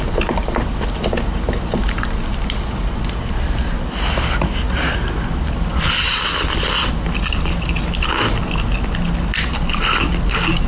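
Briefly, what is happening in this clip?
Close-up eating sounds: chewing and slurping of instant noodles.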